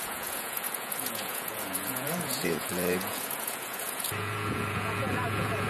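Water pattering and splashing in a crackly, rain-like patter, with a short spoken word about two seconds in. A little after four seconds it cuts off, replaced by a steady low hum.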